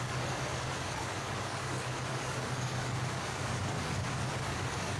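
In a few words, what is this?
rain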